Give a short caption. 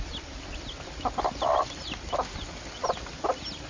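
Chickens clucking.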